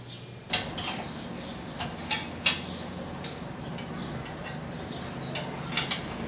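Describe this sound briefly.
Metal tubing and a hand tool being handled.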